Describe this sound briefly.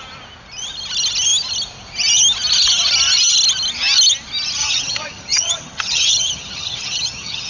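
Birds chirping and calling.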